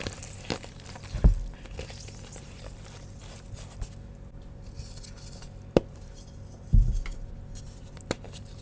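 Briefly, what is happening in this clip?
Fresh blocks of Sports Chalk gym chalk being crushed and snapped by hand, giving repeated sharp crunches and cracks.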